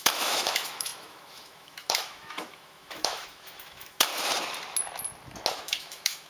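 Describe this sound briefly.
Pistol shots fired one-handed through a stage of a shooting match.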